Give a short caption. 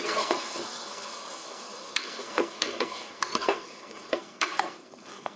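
A steel spoon stirring freshly added raw chicken pieces in a pressure cooker, scraping and clinking against the pot as the chicken sizzles in hot oil and masala.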